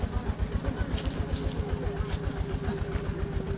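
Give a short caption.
The single-cylinder diesel engine of a two-wheel walking tractor chugging steadily with rapid, even beats, heard from the trailer it is pulling.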